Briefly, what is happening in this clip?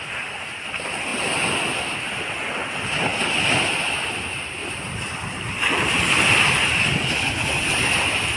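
Small waves breaking and washing up a sandy beach.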